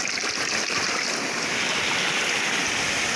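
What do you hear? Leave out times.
River water rushing steadily past and through a shrimp net held in the current.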